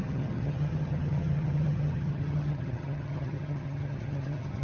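A low, steady mechanical hum that cuts off suddenly about two and a half seconds in, leaving quiet room tone.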